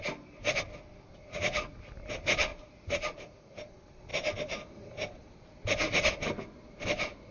Parazit sounds from steam tubes, Bubeneč
This sound Ive recorded in a machine-hall, further from the steam engine. There was a steam escaping from tubes...